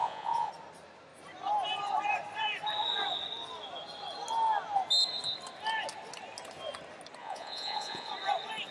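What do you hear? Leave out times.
Coaches and spectators shouting across a large echoing hall during a wrestling bout, with wrestling shoes squeaking on the mat now and then.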